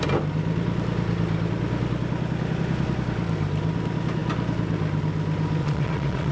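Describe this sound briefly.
Old 4x4 truck engine running under load off-road, its pitch stepping up and down as the revs change.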